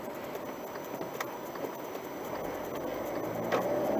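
Car driving, heard from inside the cabin: steady engine and tyre noise, getting a little louder near the end as the car pulls away and picks up speed.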